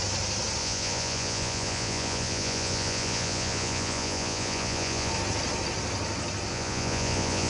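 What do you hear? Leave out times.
Wheat thresher running steadily at work: a constant loud machine whir with a strong high hiss from its blower and a low engine hum underneath.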